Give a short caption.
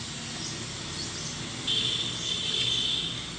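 Outdoor background noise: a steady low rumble.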